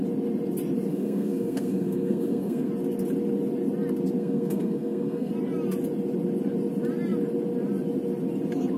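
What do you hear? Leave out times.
Steady low hum of an Airbus A320-family airliner's engines at low power heard inside the passenger cabin as it rolls slowly along the runway before the takeoff roll, with no rise in power.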